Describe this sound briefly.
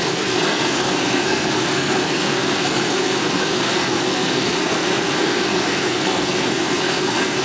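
Boeing B-17 bomber's Wright R-1820 Cyclone nine-cylinder radial engines running steadily with their propellers turning, a loud unbroken drone.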